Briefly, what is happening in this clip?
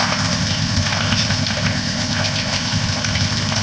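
Hot oil sizzling and crackling steadily around pandan-leaf-wrapped chicken pieces deep-frying in a small pot, with a steady low hum underneath.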